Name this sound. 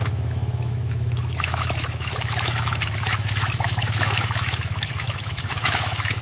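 splashing water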